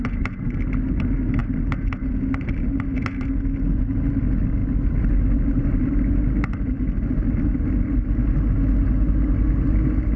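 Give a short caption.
Riding noise of an electric scooter heard from a camera mounted low on it: a loud steady rumble of tyres on asphalt and wind, with a steady low hum.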